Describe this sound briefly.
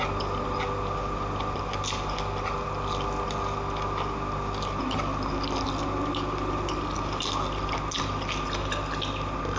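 Close-miked chewing and biting of pork lechon and rice, with sharp mouth clicks scattered throughout over a steady low hum.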